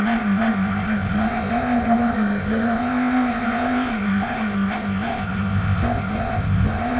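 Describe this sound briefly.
XTM Rail RC buggy's motor running, its pitch wavering up and down with the throttle, while the tyres rumble over gravel.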